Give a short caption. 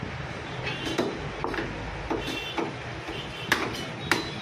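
Heavy butcher's cleaver chopping goat meat and rib bones on a wooden block in irregular sharp chops. Some chops leave a short metallic ring.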